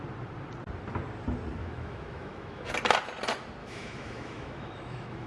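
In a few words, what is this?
cutlery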